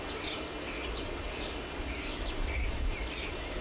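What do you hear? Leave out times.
Outdoor ambience of many small birds chirping and calling, scattered short calls all through, over an uneven, gusting low rumble.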